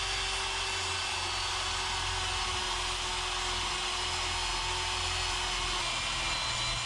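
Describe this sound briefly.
Corded electric drill with a spade bit boring into the wooden edge of a door for a deadlock's bolt hole.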